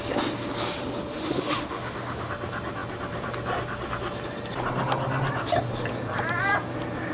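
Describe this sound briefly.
Boxer mother dog licking her newborn puppies, with short wet clicks of the tongue.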